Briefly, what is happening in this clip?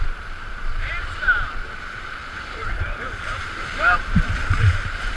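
Whitewater rapids rushing and splashing against an inflatable raft, heard through an action camera's housing, with uneven low thumps of wind and water buffeting the microphone. A few short yells rise over the water noise.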